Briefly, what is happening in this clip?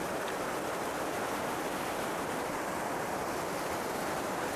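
Steady rushing of a fast whitewater river running through rapids, an even, unbroken roar of water.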